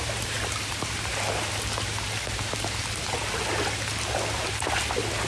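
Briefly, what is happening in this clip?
Birds chirp faintly over a quiet outdoor background with a fast, high ticking.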